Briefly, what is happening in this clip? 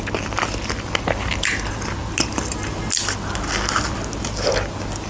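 A person chewing and biting into a burger, heard as wet mouth clicks and soft crunches.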